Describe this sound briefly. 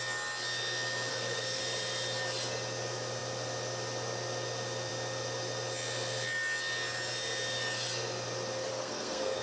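Table saw running steadily while cutting a shallow dado in a small piece of 1/2-inch plywood. Three stretches of the blade cutting wood sound over the motor's hum.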